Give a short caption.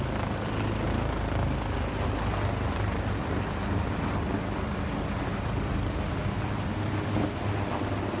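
A formation of military helicopters flying overhead, their rotors and engines making a loud, steady noise.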